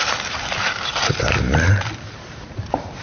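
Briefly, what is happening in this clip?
Paper and a plastic bag being handled: rustling and crinkling.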